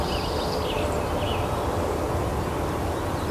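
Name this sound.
bird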